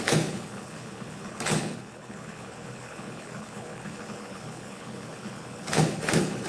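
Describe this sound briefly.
1940s IBM Electromatic electric typewriter, its motor running steadily while keys are tried one by one.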